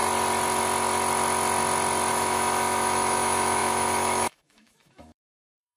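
Small electric air compressor running, a steady even drone with a fixed whine, stopping abruptly about two-thirds of the way through.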